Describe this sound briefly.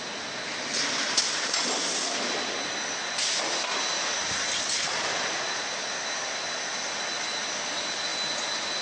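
KINGJIME KJH40 cut-to-length line running.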